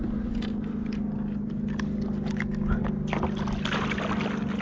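A redfish splashing in shallow water as it is released over the side of a kayak, a burst of splashing beginning about three seconds in, after a few light handling clicks. A steady low hum runs underneath.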